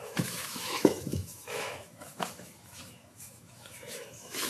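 Spatula scooping thick angel food cake batter (beaten egg-white meringue) out of a bowl into a metal tube pan: soft scrapes and squishes, with a few light knocks of the spatula against the bowl or pan in the first couple of seconds.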